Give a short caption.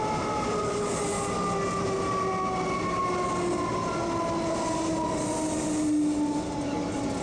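Hong Kong MTR M-Train electric multiple unit running in a tunnel: its traction equipment gives a loud whine of several tones falling steadily in pitch as the train slows, over a steady rumble of wheels on track. The whine is strong and long-lasting.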